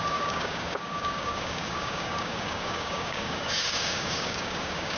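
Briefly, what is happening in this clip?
Fire engine at a working house fire: a steady wash of engine and fire noise.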